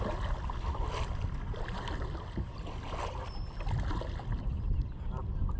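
A Canada goose taking off from the river just ahead of a kayak's bow, its wings slapping the water in a burst of splashing at the start, over a steady low wind rumble on the microphone.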